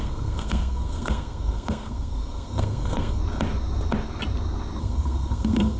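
Kitchen knife cutting spring onions on a plate held in the hand. The blade clicks sharply against the plate about ten times, unevenly, roughly one or two a second.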